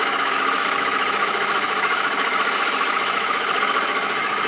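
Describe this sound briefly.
Homemade cymbal lathe's motor running steadily, a crash cymbal spinning on it.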